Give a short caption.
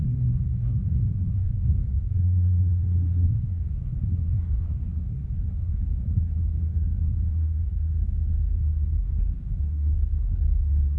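Wind buffeting the microphone.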